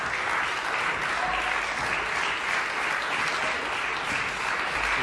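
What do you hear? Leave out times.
Concert audience applauding: many hands clapping in a dense, steady patter.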